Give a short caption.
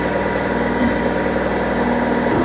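Steel bar bending machine running with a steady motor hum, holding several constant tones.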